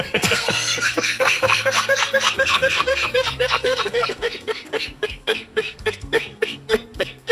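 Long, hearty laughter: an unbroken run of short, high-pitched laughing pulses, about six a second.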